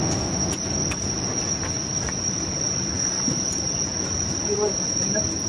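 Crickets trilling steadily: a faint, continuous high-pitched tone over otherwise quiet night ambience.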